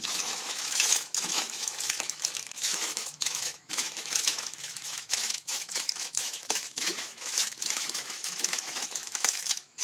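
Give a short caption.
Clam shells clattering and clicking against each other and the stainless steel pot as a pot of cooked clams and shrimp in sauce is stirred with a spoon.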